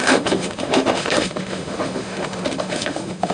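Fabric-covered foam cheek pad rustling and scraping as it is pulled out of a motorcycle helmet shell, with several small sharp clicks as its snaps come free.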